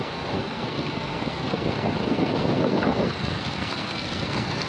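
Steady rumble of a vehicle driving over a cobblestone street, heard from on board: tyre and road noise mixed with the engine, swelling slightly about two to three seconds in.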